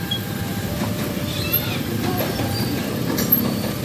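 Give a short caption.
KRL commuter electric train rolling through a level crossing, its wheels rumbling steadily on the rails, over a bed of idling motorcycle engines.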